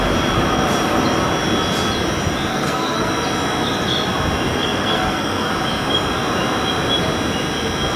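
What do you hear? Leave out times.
Steady running noise of a JR West electric commuter train standing at the platform: its air-conditioning and electrical equipment give an even hum with a faint, constant high whine.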